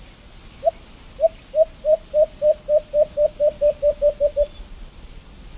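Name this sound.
animal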